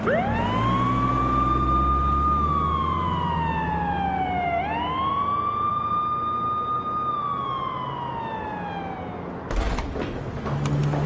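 Emergency vehicle siren wailing over a low vehicle hum: two long cycles, each rising quickly, holding a high note, then sliding slowly down. A knock and rustling follow near the end.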